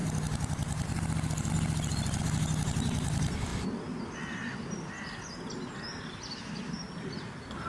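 Royal Enfield motorcycle's single-cylinder engine running with a fast, even thump, growing a little louder, then cutting off abruptly about three and a half seconds in as the bike is switched off. Faint outdoor background with a few bird chirps follows.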